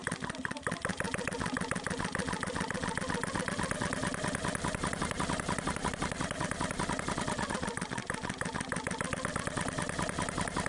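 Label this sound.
model engine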